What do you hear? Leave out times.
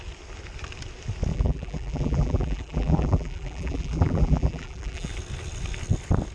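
Bicycle tyres rolling over a gravel road, a steady low rumble.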